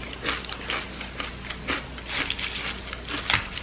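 A person chewing food with the mouth closed: soft, irregular wet mouth clicks, roughly two a second.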